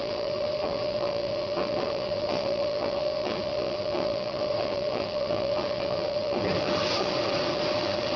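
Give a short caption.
Hotpoint front-loading washing machine in its wash cycle, the drum turning the wet laundry over, with a steady motor hum and light knocking of the load.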